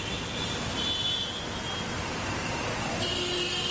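Steady din of busy road traffic, engines running and passing, with a thin high whine that grows louder about three seconds in.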